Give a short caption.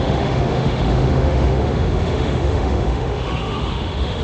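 Delhi Metro train pulling out of an elevated station: a steady rumble of wheels and running gear, with a faint high whine.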